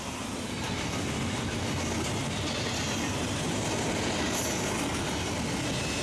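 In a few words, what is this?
freight train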